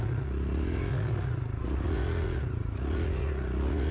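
Dirt bike engine running on a trail ride, its pitch rising and falling several times as the throttle opens and closes.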